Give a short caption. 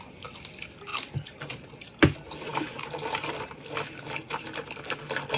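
Crispy fried chicken feet crackling and clicking as they are chewed and picked through by hand on a plate, in a string of short irregular crunches.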